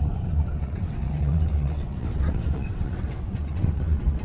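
Pickup truck engine running with a steady low rumble, heard from inside the cab while towing a boat trailer, with a few light clicks and rattles.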